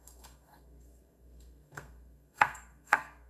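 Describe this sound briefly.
Kitchen knife slicing a cucumber on a wooden cutting board.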